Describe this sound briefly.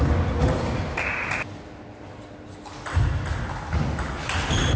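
Table tennis rallies: the celluloid-type ball clicking sharply off the paddles and the table in quick back-and-forth runs, with the players' feet thudding on the wooden floor. About four rallies, with short pauses between them.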